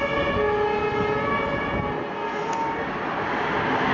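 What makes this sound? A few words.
siren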